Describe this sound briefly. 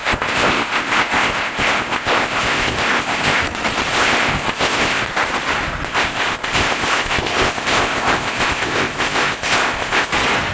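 A long string of firecrackers bursting, the bangs coming so fast they run together into a continuous crackling rattle.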